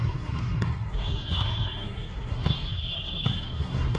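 Referee's whistle blown in two blasts of just under a second each, a steady shrill tone, over the echoing noise of a volleyball gym.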